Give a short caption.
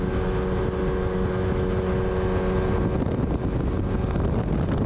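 Jet ski engine running steadily under way, its engine note wavering now and then, under heavy wind noise on the microphone.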